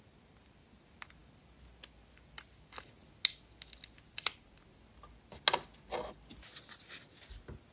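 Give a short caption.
Tiny Re-ment miniature props being handled: scattered light clicks and taps of small plastic pieces.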